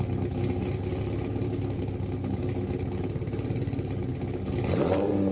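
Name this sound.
car engine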